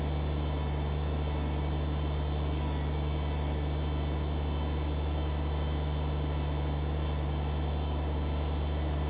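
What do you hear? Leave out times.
New Holland tractor engine running steadily at a constant pitch, with a deep, even hum.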